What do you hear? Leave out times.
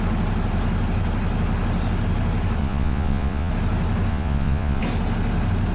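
Inside a moving city bus: a steady low rumble of the running bus.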